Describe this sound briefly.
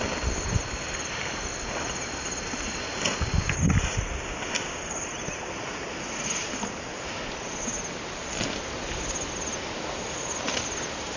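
Elephants feeding in tall grass and shrubs, with a few sharp snaps and rustles of vegetation.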